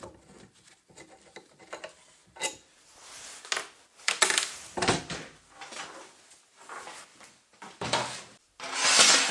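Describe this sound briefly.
Handling noises from a Scheppach portable metal-cutting bandsaw being worked on with a screwdriver and moved on a workbench: irregular clicks, knocks and scrapes of metal and plastic parts.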